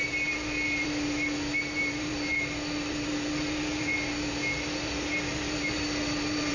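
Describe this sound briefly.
CNC router spindle and its dust-extraction vacuum running steadily while a small end mill cuts a rough pass into HDU (high-density urethane) sign board. A steady hum runs underneath, with a rapid high warble from the cutting that comes and goes in stretches as the bit moves through the cut.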